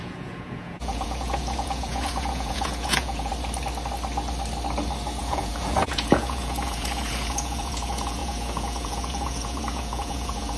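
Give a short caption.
Samosas frying in hot oil.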